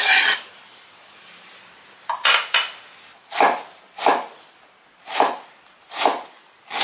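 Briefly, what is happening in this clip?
Chef's knife chopping food on a wooden cutting board: separate sharp knocks of the blade striking the board, irregularly spaced.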